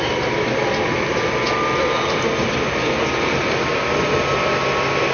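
Keikyu old 1000 series electric train running, heard from inside the car: a steady rumble of wheels on rail with a faint, level whine from the motors and gearing, unchanging in pitch.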